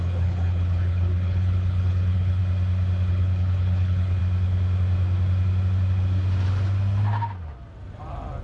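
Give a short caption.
A car engine idling with a steady, unchanging low drone.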